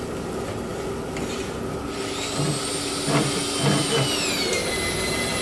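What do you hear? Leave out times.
Insulation blowing machine running steadily, driving cellulose through a hose into a house wall, with a few short knocks.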